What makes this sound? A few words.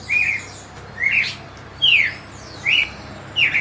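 cardinal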